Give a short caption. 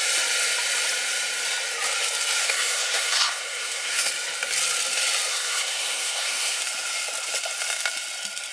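Food frying in hot oil in a pan: a steady sizzle while it is stirred, with a few light knocks.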